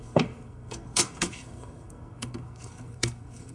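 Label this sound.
pliers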